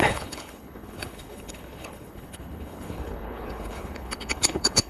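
Hand tools clicking and tapping on a scooter's handlebar, with one sharp knock just after the start and a quick cluster of metallic clicks near the end.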